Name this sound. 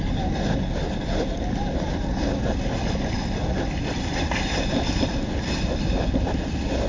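traffic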